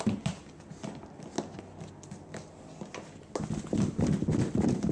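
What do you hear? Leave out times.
Plastic food storage container with a snap-on lid being handled with a few clicks and taps.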